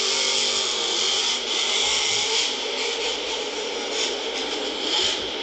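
Monster truck engine running hard in an arena, heard through a phone's microphone as a loud, harsh, steady rasp with the engine note only faintly showing through.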